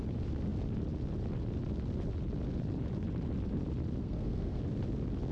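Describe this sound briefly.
Wind buffeting the microphone.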